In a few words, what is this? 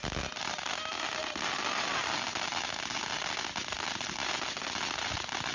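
firework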